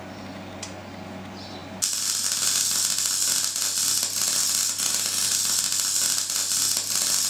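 Low steady workshop hum, then about two seconds in a MIG welding arc strikes: a loud, steady crackling hiss that stops suddenly just before the end.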